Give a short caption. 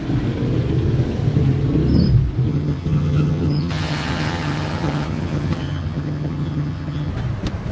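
Street traffic.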